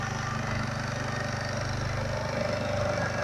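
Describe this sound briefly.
Small engine of a walk-behind two-wheel tractor running steadily as its rotary tiller works the soil, a low even hum.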